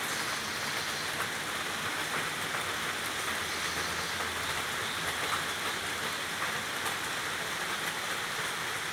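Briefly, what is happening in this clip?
Steady rain falling, an even hiss of drops on surfaces.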